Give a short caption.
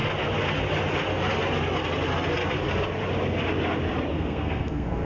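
Lockheed T-33 Shooting Star's single turbojet engine, a steady loud jet noise as the jet banks past in a low pass.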